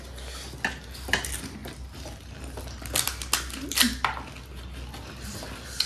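Crisp pani puri shells being cracked open by thumb and dipped into ceramic bowls of spiced water: scattered short cracks and light clinks of china bowls and plates.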